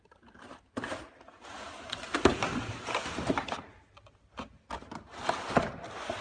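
Cardboard packaging scraping and rustling as a plastic toy van is slid out of its box, in two spells with a few sharp knocks of plastic against cardboard.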